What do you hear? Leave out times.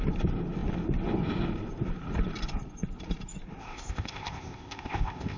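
Mountain bike running down a rough dirt downhill track, heard from a camera mounted on the bike or rider: tyres rolling over dirt and the bike and camera mount rattling with many small knocks.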